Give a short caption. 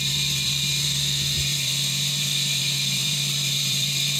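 Wood lathe running steadily with a low hum and a steady hiss as the spinning wooden top blank is sanded.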